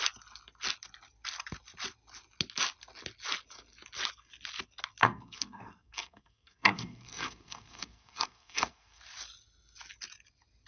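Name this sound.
slime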